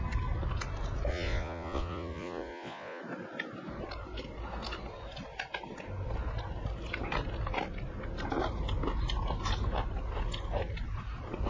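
Close-miked mouth sounds of eating rice and vegetables by hand: chewing, smacking and sharp crisp bites, the loudest cluster about seven and a half seconds in as a raw green chili is bitten.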